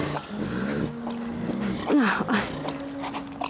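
Amur tigress making low, drawn-out vocal sounds close to the fence. Two of them are held steady for about a second each, and one call rises and falls about one and a half seconds in.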